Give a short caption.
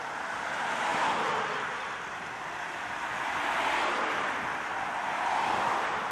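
Convoy of race support cars passing one after another on a town street, the engine and tyre noise swelling and fading as each car goes by.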